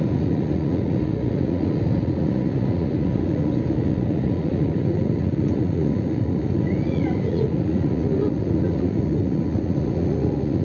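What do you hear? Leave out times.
Steady cabin noise of a jet airliner in flight, heard from inside the cabin by the wing: an even, deep rush of engine and airflow noise that does not change.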